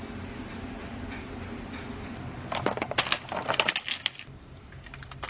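Offset control-arm bushing parts clinking and rattling together in a plastic bag as it is handled: a quick run of clinks about two and a half seconds in and a few more near the end, over a low steady hum that drops away about three and a half seconds in.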